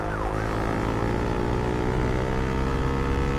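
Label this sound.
ambulance siren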